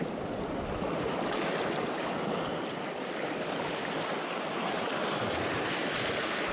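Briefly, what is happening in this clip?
Small waves washing over a shallow rocky reef, with wind on the microphone.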